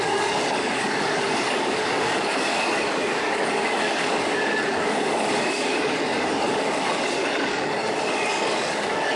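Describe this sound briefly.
Intermodal freight train's well cars and spine cars rolling past at speed.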